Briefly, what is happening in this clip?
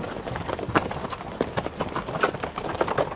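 Several ridden horses walking, their hooves clopping in an uneven, overlapping rhythm.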